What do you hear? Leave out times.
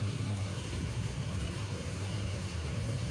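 Steam-cleaning machine with a diesel water heater running steadily, its engine and pump droning.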